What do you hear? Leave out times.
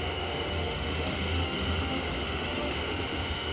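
Dutch NS electric passenger train pulling out of an underground station platform.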